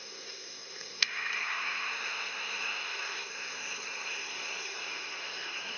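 Butane gas soldering iron lit by its igniter: one sharp click about half a second in, then a steady hiss of the gas burning at the tip.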